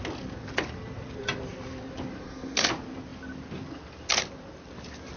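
Handling noise from a hand-held camera: scattered light clicks and two louder sharp scrapes, the first near the middle and the second about a second and a half later, over a faint steady hum.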